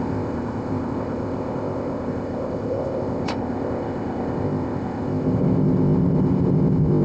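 Steady noise of road traffic, with a vehicle's engine hum growing louder over the last couple of seconds. A single sharp click about three and a half seconds in.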